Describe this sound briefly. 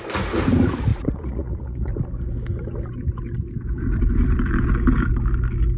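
A person splashing into a swimming pool.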